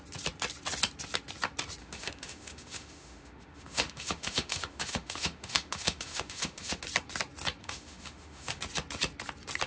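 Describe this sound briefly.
A deck of oracle cards being shuffled by hand without pause: a fast, uneven run of soft card clicks and slaps.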